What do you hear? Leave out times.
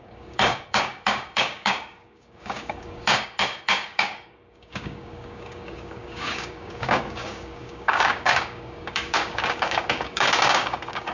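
Bunches of sharp taps from a mallet on the metal housing of a boat's rudder bearing, knocking it loose for servicing.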